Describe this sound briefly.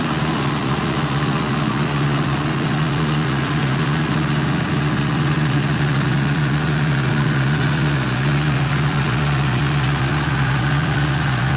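Tractor engines running while the tractors work a flooded rice paddy on cage wheels.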